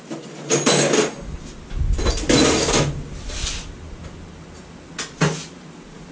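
Tools and parts clattering and knocking as they are handled during a search through a work area for a ratchet. The sound comes in a few separate bursts, the loudest about two seconds in with a low thump, and a sharp click about five seconds in.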